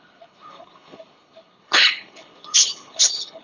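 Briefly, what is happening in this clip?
Baby macaques squealing.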